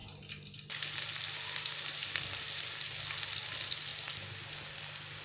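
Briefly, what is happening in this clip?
Irregular clicks and knocks.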